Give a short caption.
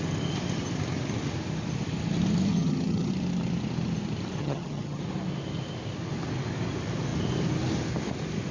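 Motorcycle engine running on the move, with the noise of surrounding street traffic.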